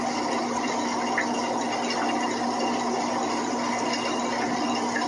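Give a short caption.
Aquarium filter running: a constant rush of moving water over a steady hum.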